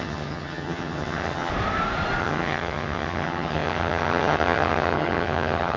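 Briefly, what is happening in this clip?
Boeing 737 MAX 8 airliner landing.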